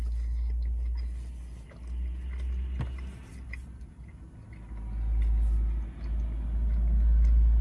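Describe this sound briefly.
A man biting into and chewing a thin-crust pizza slice, with small crunching clicks.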